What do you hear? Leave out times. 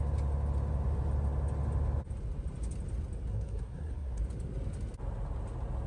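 Semi truck's diesel engine and road noise heard from inside the cabover's cab while driving.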